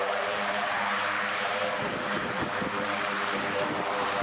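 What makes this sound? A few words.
turboprop engine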